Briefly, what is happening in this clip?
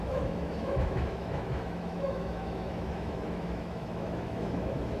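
Interior noise of a BART C-stock rapid transit car running along the track: a steady low rumble of wheels on rail with a faint steady hum underneath.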